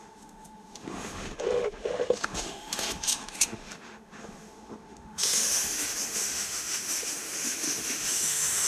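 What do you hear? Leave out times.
Water spraying from a hose-fed brush nozzle while a softshell turtle's underside is scrubbed.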